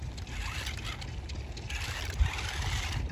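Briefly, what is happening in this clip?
RC rock crawler's electric drive whirring as it churns through a shallow muddy puddle, its tyres splashing and sloshing in spurts.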